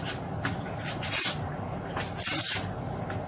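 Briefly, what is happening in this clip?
Dry, papery onion skin being peeled and torn off a white onion with a small knife: irregular short scratches and crackles.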